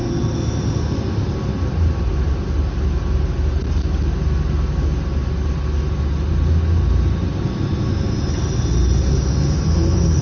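Inside a moving city transit bus: steady low rumble of the engine and road. A faint high whine is heard at the start and comes back from about seven and a half seconds in.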